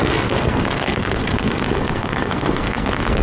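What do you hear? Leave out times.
Steady rain falling on wet cobblestone streets, a dense hiss speckled with the ticks of single drops.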